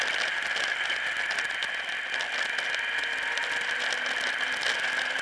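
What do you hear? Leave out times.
Modified race car's engine running, heard through an onboard camera mounted on the car's body, with many small rattles and ticks over a steady engine note.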